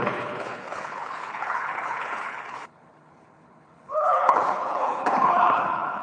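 Voices in a reverberant indoor tennis hall: a man laughs and says "thank you". The sound drops out abruptly for about a second near the middle, then another voice speaks over the hall noise.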